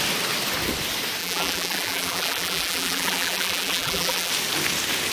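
Steady hiss of water dripping and splashing from the tunnel roof, sounding like rain falling onto a surface.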